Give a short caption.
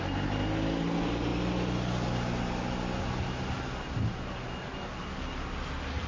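Diesel engines of single-decker buses running as they move off and pull past close by, the engine note rising and falling.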